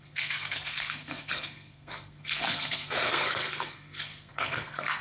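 Syrup-soaked ladyfingers being handled and pressed into place around the side of a parchment-lined springform pan. Three short, irregular spells of soft handling noise.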